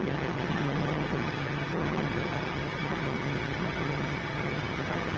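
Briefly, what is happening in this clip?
JR Central 313 series electric train running, heard from inside the car with its air conditioning loud.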